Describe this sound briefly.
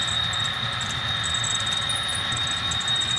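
A model diesel locomotive running under sound-decoder engine sound, with the coal hoppers it pulls rolling along the track behind it. The sound is steady, with a constant high-pitched tone over a low hum.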